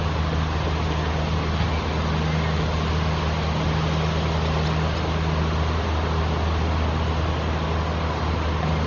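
Steady low hum of a running motor, with a constant hiss over it; a short cluster of knocks near the end.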